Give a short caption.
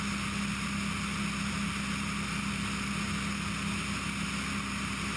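Remos G-3/600 light sport aircraft in cruise flight: its engine and propeller drone steadily, mixed with wind rushing over a camera mounted outside on the wing.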